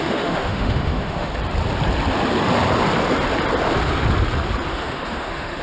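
Sea waves washing and surging against rocks, swelling about three seconds in and then easing off.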